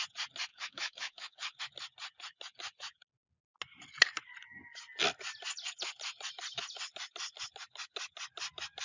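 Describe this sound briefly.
Hand rubbing of an abrasive on a hard surface, in runs of quick back-and-forth strokes with pauses between them.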